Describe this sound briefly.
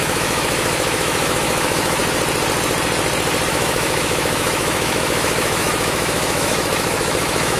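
Circular saw table running steadily on its motor while the blade rips lengthwise through a squared timber beam.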